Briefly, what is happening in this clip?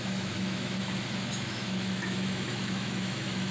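A steady motor hum over an even hiss, with a few faint clicks.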